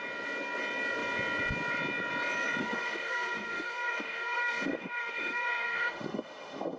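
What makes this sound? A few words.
train horn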